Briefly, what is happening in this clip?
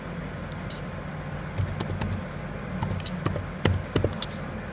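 Computer keyboard keys being typed: short, irregular runs of faint clicks, as a file name is keyed in, over a faint steady low hum.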